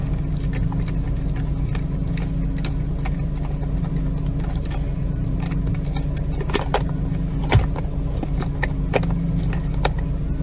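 Steady low hum of a car's cabin, with scattered light clicks and squeaks as a corgi puppy chews and tugs a plastic drinking straw in a cup's lid; one louder knock comes about eight seconds in.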